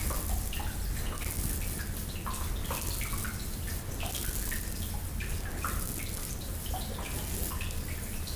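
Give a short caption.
Fingers rubbing and kneading through long hair against the scalp, giving a soft, crackling rustle in short irregular strokes. Scattered small water drips plink through it.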